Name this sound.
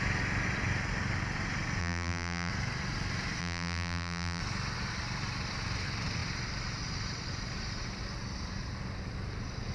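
RC plane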